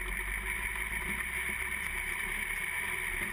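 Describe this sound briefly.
Winged dirt-track sprint car's V8 engine heard from a camera mounted on the car.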